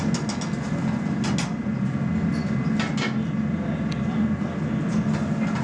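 Steady low drone of a commercial kitchen's gas range and ventilation, with a metal spoon scraping and clinking against a frying pan as diced potatoes are stirred.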